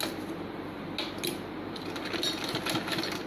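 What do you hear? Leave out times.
Usha sewing machine stitching.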